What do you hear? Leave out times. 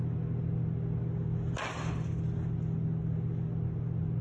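Baseball bat striking pitched balls.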